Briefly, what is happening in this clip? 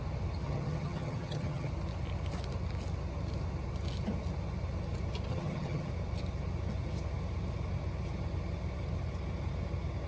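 Heavy diesel trucks idling, a steady low hum that does not change.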